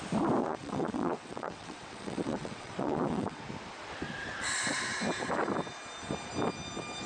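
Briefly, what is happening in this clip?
Keikyu N1000 series train pulling away, its Siemens IGBT inverter and traction motors whining.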